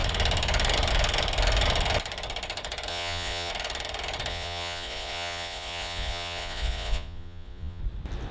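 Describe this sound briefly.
Hand winch ratchet clicking as its cable hauls the top section of a telescoping metal mast upward.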